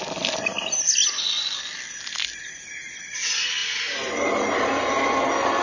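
Jungle ambience: bird chirps and calls over a steady high insect-like drone, with a fuller wash of noise coming in about four seconds in.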